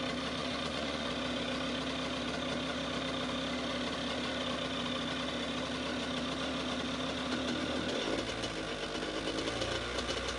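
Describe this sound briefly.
Yamaha YZ85's two-stroke single-cylinder engine running at idle.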